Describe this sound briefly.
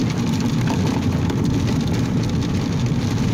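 Car interior noise while driving in the rain: a steady low rumble of engine and tyres on wet road, with rain on the car.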